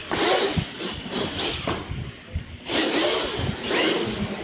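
R/C monster truck's motor and gears whirring in about three bursts of throttle as it wheelies and drives on a concrete floor.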